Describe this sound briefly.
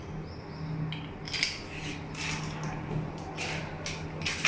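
Irregular short clicks and scrapes of small hard objects, such as tools and fittings, being handled.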